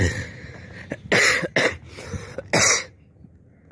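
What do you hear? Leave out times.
A person coughing.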